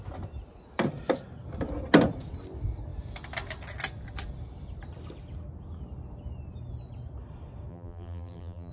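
Sharp clicks and knocks of tools and parts being handled in a car's engine bay during a spark plug change, in the first half. Small birds chirp in short calls near the end.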